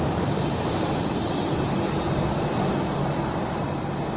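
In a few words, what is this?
jet engine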